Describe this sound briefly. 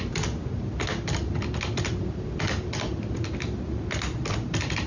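Pen writing on a stack of paper: faint runs of short, quick scratches and taps of pen strokes.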